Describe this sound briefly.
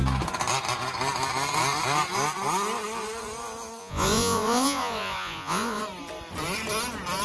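Two-stroke petrol engine of a gas-powered 1/5-scale RC truck revving, its pitch rising and falling again and again.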